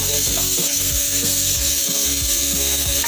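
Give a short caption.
Sliced onions, carrots and bell pepper sizzling over medium heat in a non-stick wok while a wooden spatula stirs and tosses them, with frequent quick scrapes and taps of the spatula against the pan.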